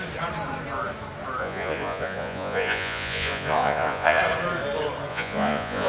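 Indistinct talking from several people in a large indoor sports hall.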